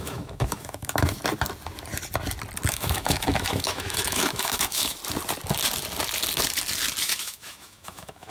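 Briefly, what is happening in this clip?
Plastic shrink wrap being torn open and peeled off a cardboard trading-card box by hand, crinkling and crackling in a dense, irregular run of small clicks.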